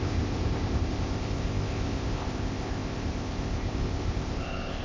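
Tokyu 8500 series electric train running, heard from inside the car: a steady low rumble of wheels and Hitachi traction motors. Faint thin whining tones come in near the end.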